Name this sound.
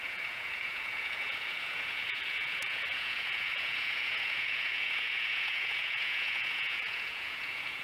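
model train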